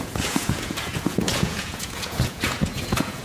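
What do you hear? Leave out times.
A puppy scrambling and playing on a blanket-covered lap.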